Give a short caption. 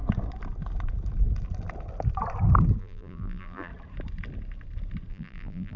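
Water sloshing and splashing at the surface with wind on the microphone.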